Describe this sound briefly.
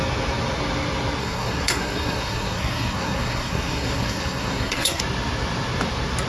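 Sharp metallic clinks and clanks of a steel babbitt-pouring jig's clamps and levers being set by hand, in a few quick groups.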